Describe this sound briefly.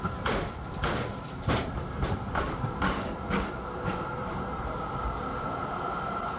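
B2-class tram's wheels knocking over the gaps of a tram square, where its tracks cross the railway.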